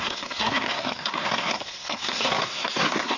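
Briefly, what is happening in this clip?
Garden hose spray nozzle jetting water onto river rocks in a metal wheelbarrow: a steady hiss of spray and splashing, with many small clicks and taps as the water and stones knock about while the rocks are rinsed clean.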